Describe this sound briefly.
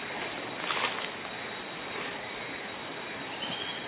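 Rainforest insect chorus: a steady high-pitched drone with a high chirp pulsing over it in an even rhythm.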